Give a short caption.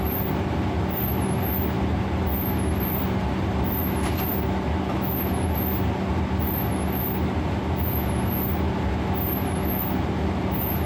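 Steady roar of a commercial kitchen exhaust hood fan and gas range, with a low steady hum.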